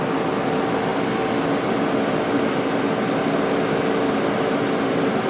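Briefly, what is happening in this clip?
Hardinge Quest CNC lathe running under power: a steady mechanical whir and hiss with several hum tones and a faint high whine, unchanging throughout.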